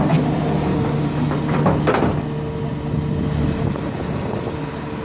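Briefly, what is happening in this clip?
Komatsu hydraulic excavator's diesel engine running steadily under load, with a constant engine tone, while it digs and loads soil into a dump truck. A few sharp knocks and bangs stand out above it, as the bucket works and soil lands in the truck's steel body.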